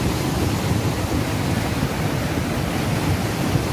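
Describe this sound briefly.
Cold lahar from Mount Semeru flowing past: a fast, heavy flood of muddy water carrying rocks, heard as a deep, steady rushing noise.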